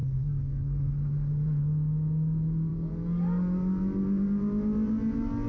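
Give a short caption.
In-car sound of a 2004 Honda Civic Type R EP3 race car's 2.0-litre four-cylinder engine at race pace.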